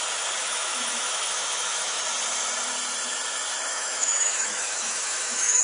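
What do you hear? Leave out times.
Desktop CNC router's spindle running steadily while a 1/8-inch bit mills a contour through 2 mm aluminium sheet.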